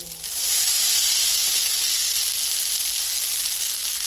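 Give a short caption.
Cooked ramen noodles sizzling on the hot plates of an open electric waffle iron.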